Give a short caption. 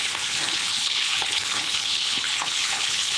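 Steak frying in foaming butter in a skillet while it is basted, a steady sizzling hiss with scattered sharp pops and clicks.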